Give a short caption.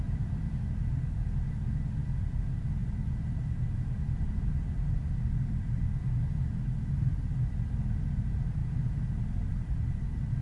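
Car driving at a steady moderate pace, a continuous low rumble of engine and road noise.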